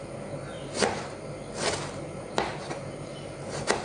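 Kitchen knife slicing a tomato thinly on a plastic cutting board: about five sharp knocks of the blade hitting the board, roughly one a second.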